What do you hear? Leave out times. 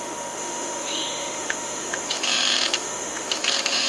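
Outdoor garden ambience: a steady high insect drone with many short bird chirps scattered throughout.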